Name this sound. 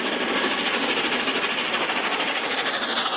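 steam locomotive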